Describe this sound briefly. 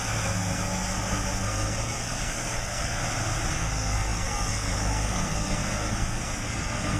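Elgin Pelican mechanical street sweeper running steadily, its engine hum under the continuous hiss of its brooms brushing the pavement. It grows gradually fainter as the sweeper moves off down the street.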